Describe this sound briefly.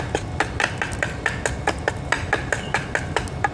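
A wooden baton striking the spine of a Silver Fox Bushcraft Knife, driving the blade into a wooden spoon blank.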